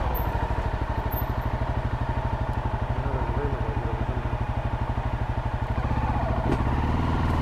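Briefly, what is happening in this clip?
Honda CRF250L's single-cylinder engine running at low revs.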